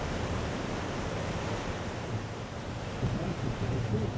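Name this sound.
wind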